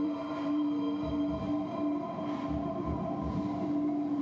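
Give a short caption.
Soundtrack of a projection-mapped installation.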